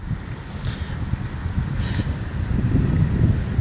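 Wind buffeting a phone's microphone: an uneven low rumble that grows louder over the few seconds.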